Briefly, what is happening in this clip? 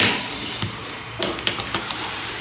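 Light taps and clicks of a kitten's paws and a ballpoint pen on a laptop keyboard and casing.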